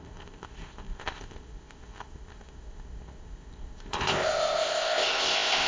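Polaroid-style instant camera taking a picture, then its motor whirring with a steady whine for about two seconds as it ejects the print. It starts suddenly about four seconds in and cuts off sharply.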